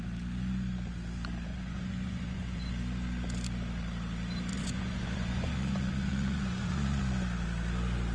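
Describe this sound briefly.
Off-road 4x4 engine running steadily at low revs as it crawls along a rough lane.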